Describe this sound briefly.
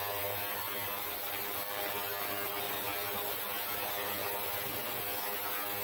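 Steady electrical hum with many overtones from a running hot-plate magnetic stirrer.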